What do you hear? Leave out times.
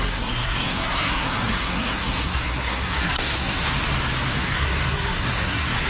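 City street traffic: a steady low rumble of passing motor vehicles and engines.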